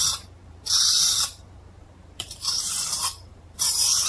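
Kitchen knife blade swiped across the coarse side of a whetstone: four rasping scrapes, each about half a second long and a second or so apart.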